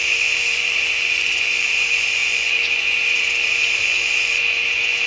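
Steady, faint chorus of trilling insects, most likely crickets, a continuous high-pitched hum with a faint low electrical tone under it. A brief sharper sound comes right at the end.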